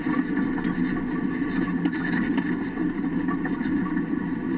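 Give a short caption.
Homemade off-road vehicle under way, its engine running steadily and loud, heard from under the chassis at the rear axle.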